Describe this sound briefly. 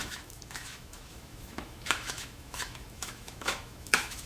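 A deck of tarot cards being shuffled and handled by hand: soft, irregular card snaps and slides.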